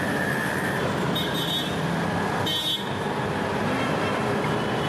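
Steady street traffic noise with two short, high vehicle-horn toots, about one and a half and three seconds in.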